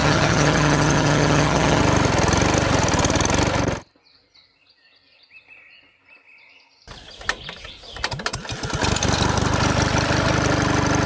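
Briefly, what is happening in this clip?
Small motor of a miniature toy water pump running while the pump sits in shallow water, with water pouring and splashing.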